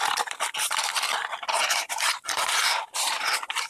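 Small cardboard box being opened by hand and a camera module lifted out of its packaging: a run of cardboard scraping and rubbing with packaging rustle and a few sharp clicks, in uneven bursts with short pauses between them.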